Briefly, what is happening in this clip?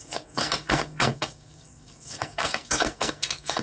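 Tarot cards being handled on a cloth-covered table: irregular light clicks and taps.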